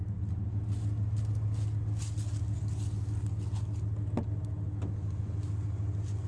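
Steady low hum of an idling vehicle engine. About four seconds in comes a single sharp click, the truck's door latch opening.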